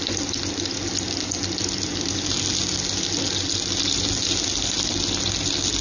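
Besan cheela batter sizzling and crackling as it fries in oil in a frying pan. The sizzle grows fuller about two and a half seconds in.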